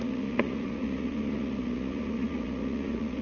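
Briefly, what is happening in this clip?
Steady electrical hum and hiss on an old 1950s recording's soundtrack.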